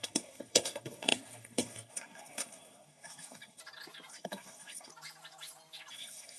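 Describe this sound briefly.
Handling sounds of dough work on a silicone mat: scattered clicks, knocks and scratching from a wooden rolling pin rolling out dough and from plastic film being peeled and laid down.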